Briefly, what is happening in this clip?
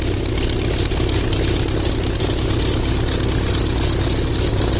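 Large radial piston aircraft engine idling steadily with its propeller turning.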